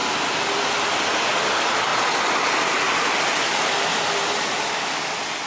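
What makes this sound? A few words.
traffic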